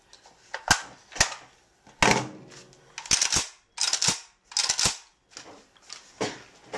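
An AKM rifle being handled: about a dozen sharp metallic clacks, several in quick pairs, as its magazine and action are worked in a reload demonstration.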